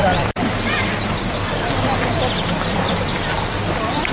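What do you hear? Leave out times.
Outdoor ambience of birds chirping over faint, indistinct chatter of a group of people.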